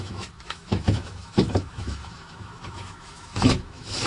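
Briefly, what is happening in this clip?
Tarot cards being handled: a few scattered soft taps and brief slides of cards.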